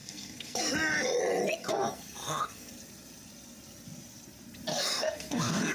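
A man coughing and clearing his throat in two loud fits, one starting about half a second in and another near the end, his throat irritated by dry ground cinnamon.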